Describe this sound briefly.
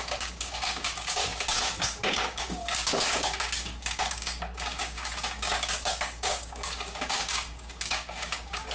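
A sheet of hardened glass candy (boiled sugar and corn syrup) being cracked and broken apart by hand.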